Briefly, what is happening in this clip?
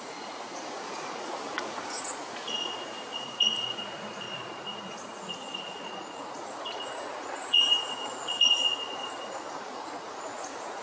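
Birds calling in bushland: many short, high, ringing notes, all at about the same pitch and irregularly spaced.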